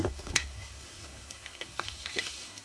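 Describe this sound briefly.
Plastic and metal parts of a stripped-down Husqvarna 44 chainsaw being handled by gloved hands: irregular clicks, taps and light knocks, with low bumps as the saw body shifts on the bench.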